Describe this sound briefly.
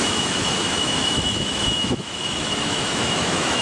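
Storm wind gusting over the microphone and through the leaves of roadside trees, a loud steady rushing.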